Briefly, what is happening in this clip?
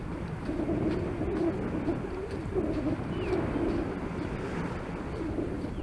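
Beach ambience: a steady wash of wind and surf.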